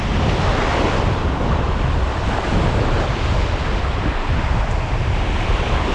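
Sea waves washing onto the beach, with wind buffeting the microphone in a steady low rumble.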